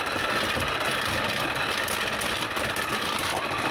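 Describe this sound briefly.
The motor of a Beyblade Burst Surge Motor Strike stadium runs with a loud, steady whine, spinning the stadium's centre turntable. Over it, Beyblade spinning tops scrape and clack against each other and against the plastic stadium, with sharp clicks scattered throughout.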